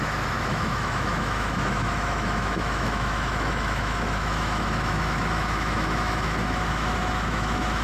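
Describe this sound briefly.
Truck's diesel engine running with road noise, heard from inside the cab while driving at a steady speed.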